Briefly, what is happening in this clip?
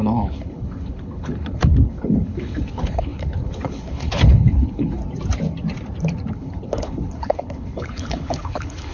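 Handling noise in a small fishing boat: a low rumble with a few knocks against the boat.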